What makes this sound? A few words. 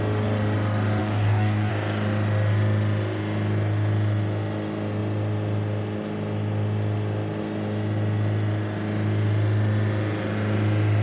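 wood chipper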